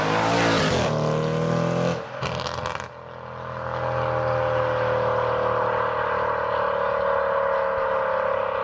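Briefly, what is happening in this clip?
Audi RS6 Avant engine revving hard under full acceleration.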